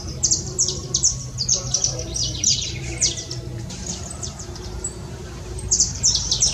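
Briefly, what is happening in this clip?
A small songbird singing.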